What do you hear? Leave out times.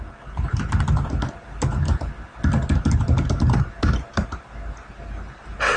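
Typing on a computer keyboard.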